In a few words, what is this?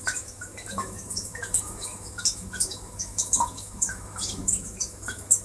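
water drips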